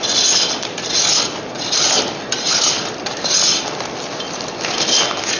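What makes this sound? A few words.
rasp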